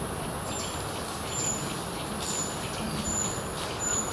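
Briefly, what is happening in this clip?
Woodland ambience: a steady rushing noise.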